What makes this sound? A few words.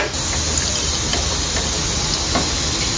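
hand tools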